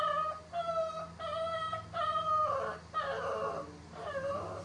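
Shih Tzu puppy crying in a string of about seven high whines, the last few falling in pitch. A steady low electric hum from the dog clipper runs underneath. The groomer supposes the puppy is afraid of the clipper.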